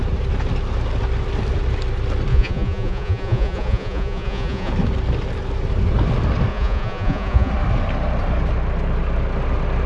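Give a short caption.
Massey Ferguson 3060's 4.1-litre four-cylinder diesel engine running steadily under load as the tractor pulls a four-furrow plough, with the shares scraping and turning soil and stubble.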